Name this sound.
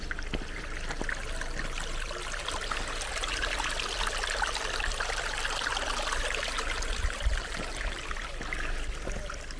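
stream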